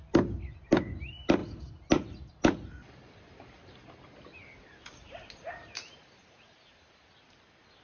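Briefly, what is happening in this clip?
Two runs of sharp strikes.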